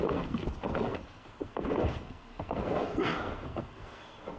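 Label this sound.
kayak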